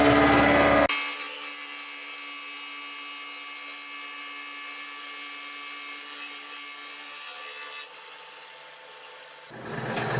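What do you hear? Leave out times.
Turret milling machine's cutter machining the edge of a metal plate clamped upright in the vise.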